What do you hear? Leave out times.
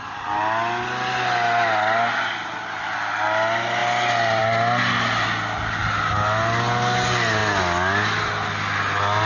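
Handheld brush cutter engine cutting standing rice stalks.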